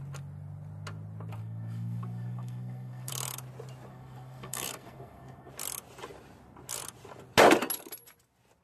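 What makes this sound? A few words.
ratchet wrench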